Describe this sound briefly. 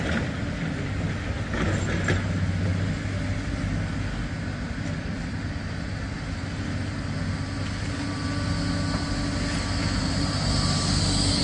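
Bombardier Flexity 2 tram passing close by at low speed, held to about 10 km/h by a speed restriction, over a steady low rumble.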